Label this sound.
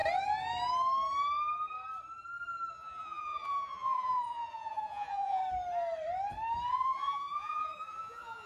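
police siren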